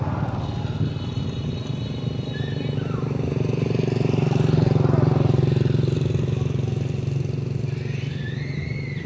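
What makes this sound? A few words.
engine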